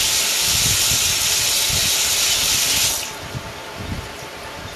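Water tap running as a paint brush is rinsed under it, then shut off abruptly about three seconds in.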